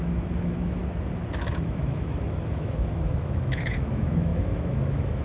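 Canon 7D DSLR shutter firing twice, about two seconds apart, each a short crisp clack. Underneath is a steady low background rumble.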